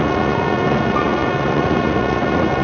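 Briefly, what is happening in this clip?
Parrot Disco fixed-wing drone in fast flight, recorded on board: the electric motor and propeller give a steady whine over a loud rush of wind.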